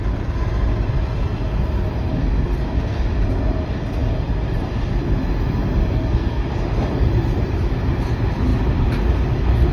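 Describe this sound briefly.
Open box wagons of a freight train rolling past on the rails.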